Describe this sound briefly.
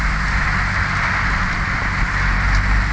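Heavy rain falling steadily on a vehicle's windshield and roof, heard from inside the cabin, over a low steady rumble from the vehicle.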